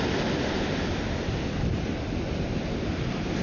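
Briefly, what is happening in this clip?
Ocean surf breaking and washing up a sandy beach, with wind buffeting the microphone.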